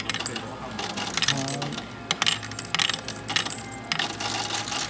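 Coins dropped in quick succession into the coin slot of a self-checkout cash machine: a rapid run of metallic clinks and rattles.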